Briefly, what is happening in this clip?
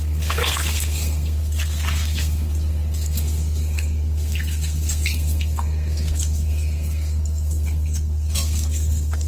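Tender smoked pork scotch being pulled apart by a gloved hand: faint, soft wet squelching and tearing of the meat, over a steady low hum.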